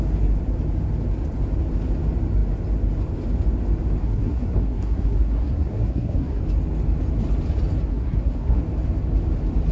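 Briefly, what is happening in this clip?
Steady low road and engine rumble heard inside a motorhome's cab while it drives along a paved road.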